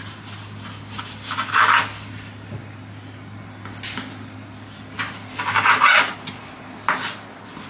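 Kitchen knife cutting through bread dough and scraping on a wooden cutting board: a sharp tap at the start, then a few short rasping strokes, the loudest about one and a half seconds in and about six seconds in.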